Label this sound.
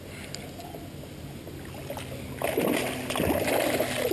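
fish splashing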